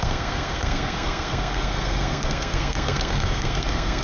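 Computer keyboard keystrokes while code is typed: a few separate clicks, two louder ones in the first second and a small cluster a little past halfway, over steady low background noise.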